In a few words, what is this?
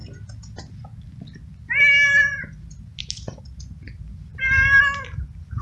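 cat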